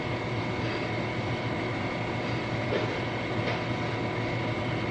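Steady background hiss of the recording, with a low hum and a faint thin high tone running under it, in a pause of a recorded talk.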